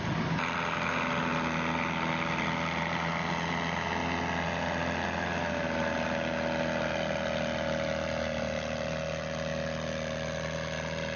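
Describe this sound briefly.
Small vintage farm tractor's engine running steadily under heavy load as it drags a weight-transfer pulling sled, its pitch drifting slowly during the pull.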